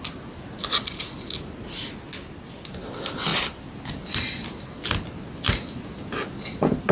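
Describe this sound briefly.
Close-up handling of paper journaling supplies: scattered rustling and light taps of paper on a desk.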